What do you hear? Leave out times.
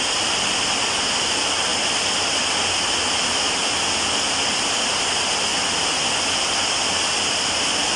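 Steady, even hiss of night-time background noise, with no cat calls.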